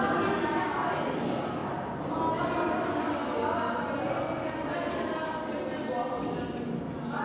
Bâtiment, collège de Saint-Estève, Pyrénées-Orientales, France - Résonance d'escalier
Preneur de son : Nabil